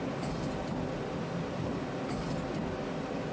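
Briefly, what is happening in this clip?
Okuma Howa 2SP-V55 vertical CNC lathe's tool turret indexing.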